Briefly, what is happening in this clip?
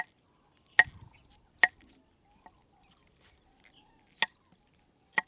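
Sharp knocks of a kitchen utensil, about a dozen, spaced irregularly with short gaps.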